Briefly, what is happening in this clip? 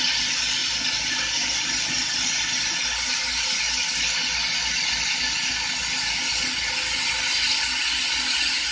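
Carlisle CC glassworking torch's oxygen-fuel flame hissing steadily as borosilicate glass is heated in it, with a fast, even low flutter underneath.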